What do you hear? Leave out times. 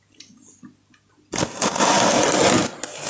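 Handling noise.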